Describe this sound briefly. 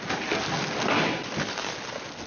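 Irregular crinkling and rustling handling noise with many scattered sharp clicks and knocks.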